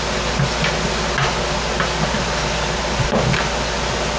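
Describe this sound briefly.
Sharp knocks and clicks of a knife cutting firm, unsuperfatted homemade lye soap on a plastic cutting board, with soap pieces being handled.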